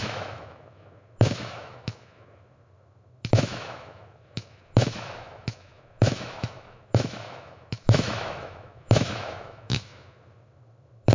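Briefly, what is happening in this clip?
Consumer multi-shot fireworks cake ("Phenom") firing.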